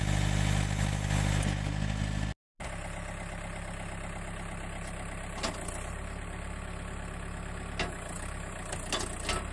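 John Deere 110 tractor loader backhoe's diesel engine running steadily as the loader and backhoe are worked. The sound breaks off briefly about two and a half seconds in, then continues a little quieter, with a few sharp clicks in the second half.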